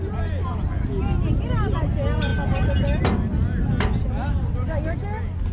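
Indistinct voices of people at a ball field, with no words made out, over a steady low rumble. A little past halfway come two sharp knocks, under a second apart.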